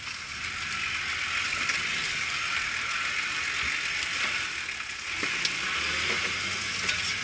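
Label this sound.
vehicle engine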